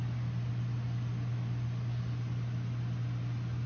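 RV air-conditioning unit running: a loud, steady low hum.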